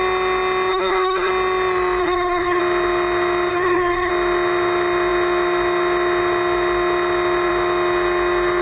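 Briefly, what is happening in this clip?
Motor and propeller of an FPV flying wing running at steady throttle in flight: a steady whine over wind rush.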